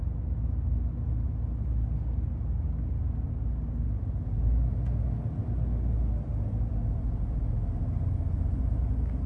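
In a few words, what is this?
car exhaust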